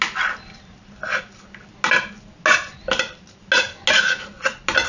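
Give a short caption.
A small metal spoon scraping and clinking inside an opened tin can as tuna is scooped out.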